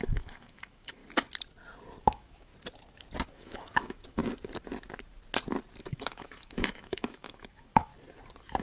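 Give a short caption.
Close-miked chewing of soft, crumbly shortbread.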